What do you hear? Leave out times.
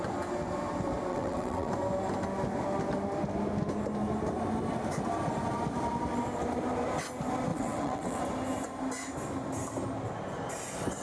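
Electric multiple-unit trains passing a platform on curved track.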